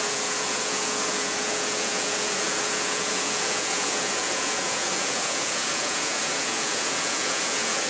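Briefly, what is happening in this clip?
Steady, unbroken whirring of machinery running, with a strong high hiss over it.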